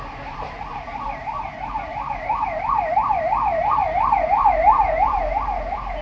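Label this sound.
siren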